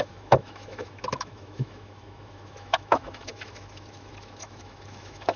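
Spice shaker shaken and tapped over a cast-iron Dutch oven of stew, seasoning falling in: scattered light clicks and taps, a few a second at most, over a faint steady hum.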